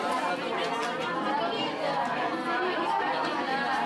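Many voices talking over one another at once: a classroom full of students chattering steadily while they work.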